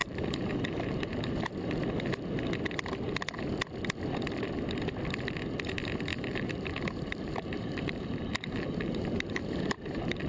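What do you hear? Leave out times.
Iceboat runners skating fast over clear lake ice: a loud, steady rumble and hiss with many small ticks running through it.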